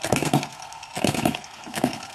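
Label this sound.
model engine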